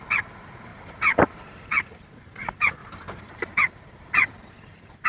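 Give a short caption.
Spatula stirring semolina into water in a non-stick pan.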